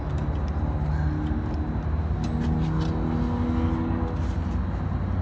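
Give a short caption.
Steady low machine hum with a few steady tones that come and go, and light clicks of wires being handled.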